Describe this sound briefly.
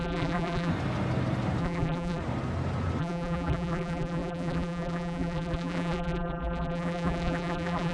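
Wood chipper running, chipping small logs and blowing the chips through a spout into a chip store.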